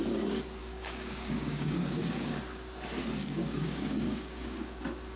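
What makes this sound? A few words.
carpet rubbing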